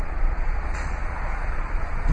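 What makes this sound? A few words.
cabin noise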